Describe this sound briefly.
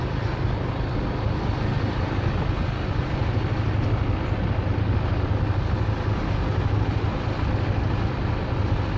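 Vehicle engine and road noise while driving slowly past a line of parked trucks: a steady low engine drone under even rushing noise.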